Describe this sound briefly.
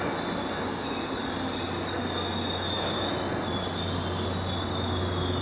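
Tri-Rail push-pull commuter train with its BL36PH diesel locomotive rolling into a station.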